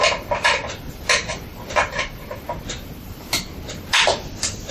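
Light, irregular clicks and taps of hard plastic and metal as a grater blade insert is pushed and worked into a food processor's plastic grater disc, about a dozen small ticks with a slightly louder pair about four seconds in.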